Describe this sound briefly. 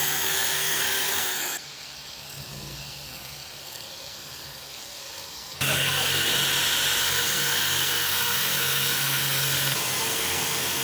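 Handheld rotary tool spinning an abrasive drum against the metal plate of an old lock: a steady motor whine with a grinding hiss.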